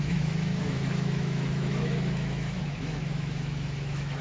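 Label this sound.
car engine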